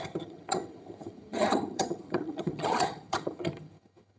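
Irregular metallic clicks and clatter of a 10 mm socket wrench being worked on the clutch nut of a nitro RC engine, tightening the nut that draws the flywheel down onto its collet.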